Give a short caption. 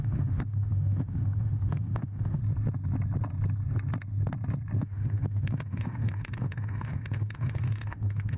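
Heavy wind buffeting on a ride-mounted camera's microphone, a steady low rumble, with frequent clicks and knocks as the ride jolts over a bumpy forest dirt trail.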